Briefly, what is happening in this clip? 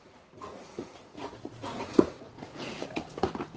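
Scattered light taps and knocks.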